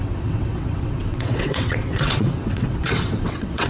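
Clear slime with confetti sprinkles being stretched and folded by hand, giving a run of sharp clicks and pops in the second half, the loudest about three seconds in.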